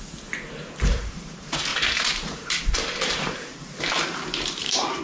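Slow footsteps crunching on debris and rubble across a broken floor: a handful of separate, irregular crunches, two of them with a low thud.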